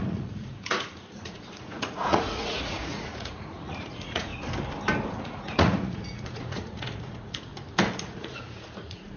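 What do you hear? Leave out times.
Irregular knocks, clatters and rustling as a metal tool chest and a cardboard box of tools inside it are handled and the box is lifted out.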